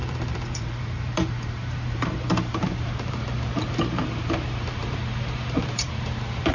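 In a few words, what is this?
hand tools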